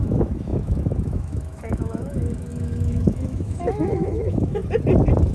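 Wind noise buffeting the microphone while riding in a moving open-sided shuttle cart, with voices talking over it in the second half.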